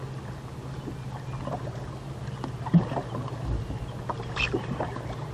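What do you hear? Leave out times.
Electric trolling motor on a bass boat humming steadily.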